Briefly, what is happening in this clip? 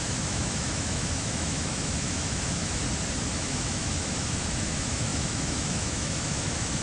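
Floodwater pouring over a concrete dam's spillway and crashing into the plunge pool below: a steady, loud, unbroken rush with a deep low rumble.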